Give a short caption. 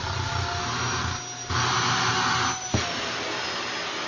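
Household vacuum cleaner running steadily with a high whine.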